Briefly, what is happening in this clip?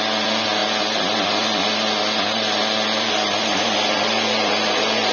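Automatic MAG overlay welding machine running, its arc giving a steady hiss with machine hum as it clads a hydraulic cylinder rod with stainless steel wire.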